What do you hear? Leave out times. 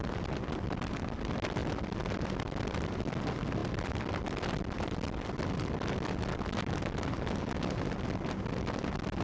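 Motorboat engines running steadily at high speed, with water rushing and wind buffeting the microphone.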